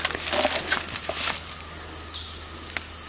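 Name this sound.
fish filleting, birds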